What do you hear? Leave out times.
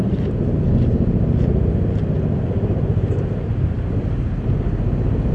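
Steady low rumble of wind buffeting the microphone, with a few faint ticks.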